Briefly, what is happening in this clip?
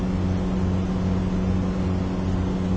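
Steady low electrical hum of a running motor or appliance.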